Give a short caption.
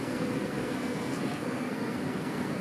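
Steady airliner cabin noise on final approach for landing: the even rush of jet engines and airflow heard from a window seat, with a faint steady hum through it.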